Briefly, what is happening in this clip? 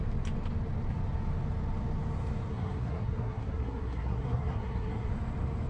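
Cab interior of a moving MAN TGX 440 truck: the steady drone of its six-cylinder diesel engine mixed with road noise.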